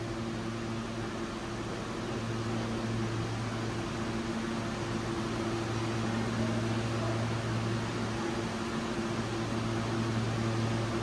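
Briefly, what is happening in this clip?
Steady low mechanical hum over an even hiss.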